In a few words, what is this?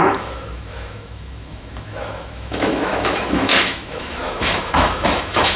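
door knock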